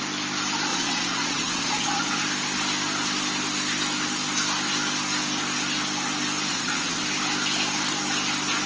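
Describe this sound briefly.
Steady rushing of water circulating through a fish tank's pipework, with a steady low hum underneath.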